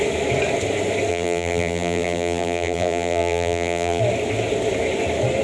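Gas wok burner running under a wok, a constant rushing noise that holds steady throughout.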